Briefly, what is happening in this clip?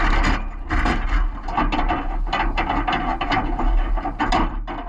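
Sharp clicks and knocks as the GoPro's waterproof housing is handled and set down in a wire crab pot. After a short quiet gap, a steady muffled mechanical rattling with a low rumble and many small clicks, heard through the camera housing.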